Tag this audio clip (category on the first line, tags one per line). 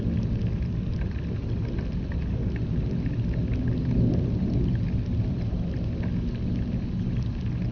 Soundscapes > Nature
phenological-recording
soundscape
sound-installation
alice-holt-forest
weather-data
artistic-intervention
raspberry-pi
data-to-sound
modified-soundscape
field-recording
nature
Dendrophone
natural-soundscape